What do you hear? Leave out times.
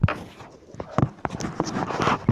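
Handling noise from a phone held close to the face: fingers rubbing and knocking on the phone near its microphone.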